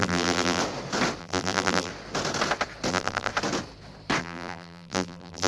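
Small-arms gunfire breaking out all at once: rapid bursts of automatic fire with single shots, stopping and starting every second or so.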